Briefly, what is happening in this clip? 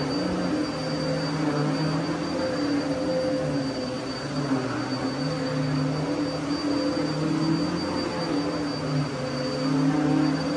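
Upright vacuum cleaner running continuously while it is pushed back and forth over a carpet runner. Its motor hum rises and falls slightly with each stroke over a steady high whine.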